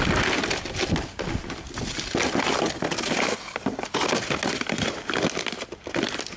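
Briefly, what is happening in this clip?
Bull terrier biting and dragging a large empty plastic water bottle: the thin plastic crinkles and crackles in irregular bursts.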